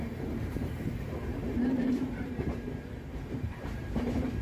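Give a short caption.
Passenger train running, heard from a coach doorway: a steady rumble of the wheels on the rails.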